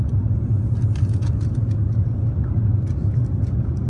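Airbus A350-900 cabin noise during the approach: a steady low rumble of its Rolls-Royce Trent XWB engines and airflow, heard from a window seat, with a few faint clicks.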